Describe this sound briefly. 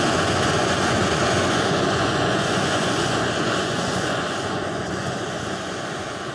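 Small camping gas stove burner running with a steady hiss, heating water for coffee.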